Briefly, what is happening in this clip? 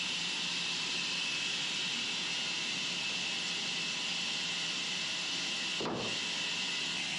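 Electric band sawmill running steadily, an even mechanical noise with a strong high hiss.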